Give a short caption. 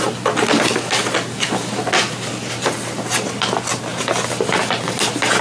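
A sheet of paper being handled and folded, rustling and crinkling in a scatter of irregular short crackles.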